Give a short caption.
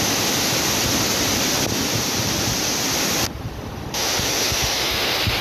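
Waterfall crashing onto rocks and a pool: a steady, unbroken rush of falling water.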